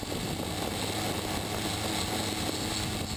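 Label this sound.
quadcopter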